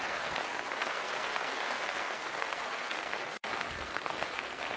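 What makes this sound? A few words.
rain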